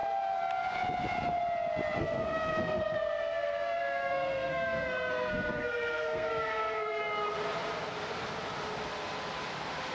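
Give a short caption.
Outdoor warning sirens wailing: several tones overlap and slide slowly up and down out of step with one another.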